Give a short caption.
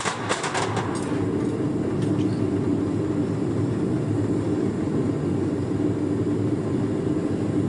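A few sharp hammer strikes on a tool held in red-hot steel on an anvil, over a steady background noise.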